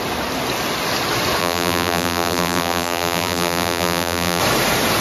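Sea surf breaking and washing up a sandy beach: a steady rushing noise that swells slightly about two seconds in.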